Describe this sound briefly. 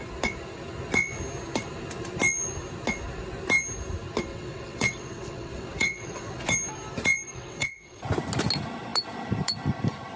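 Hand hammer striking hot wrought iron on an anvil.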